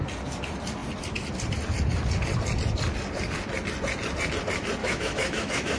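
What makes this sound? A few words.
hacksaw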